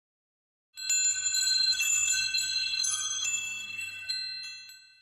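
Wind chimes: a run of high metal tones struck one after another, starting about a second in and ringing out as it fades over about four seconds. It is the cue for the learner to say the phrase aloud.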